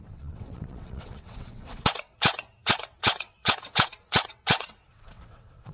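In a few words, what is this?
airsoft gun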